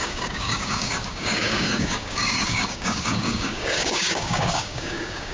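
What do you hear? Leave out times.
Glue being drawn along a pencil line on paper: faint, scratchy rubbing of the applicator on the paper in a few strokes.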